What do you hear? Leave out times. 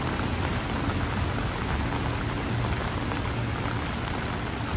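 Heavy rain falling steadily and pattering on an umbrella, with a low rumble underneath.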